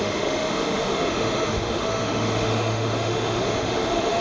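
NetGain WarP9 DC electric motor running steadily on the bench under a Soliton1 controller: an even whirring hum with a few faint high tones.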